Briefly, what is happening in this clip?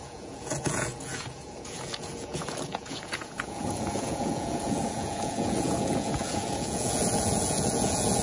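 Mushrooms and onions frying in a cast-iron skillet: sizzling.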